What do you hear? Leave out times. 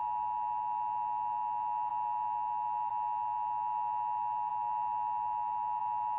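Emergency Broadcast System attention signal: a steady two-tone alert of 853 Hz and 960 Hz played together, holding unchanged.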